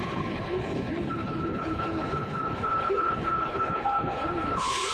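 Osaka Metro Midosuji Line subway train running at an underground station platform. A steady high whine comes in after about a second, two shorter lower tones follow near the end, and a burst of hiss comes in just before the end.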